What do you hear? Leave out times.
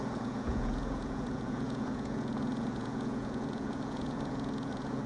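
Bass boat's outboard motor running steadily at low speed, a steady low hum, with water and hull noise.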